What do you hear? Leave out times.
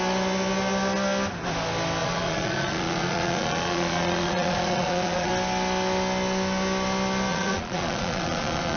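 Fearnsport-built racing engine heard from inside the cockpit under full acceleration.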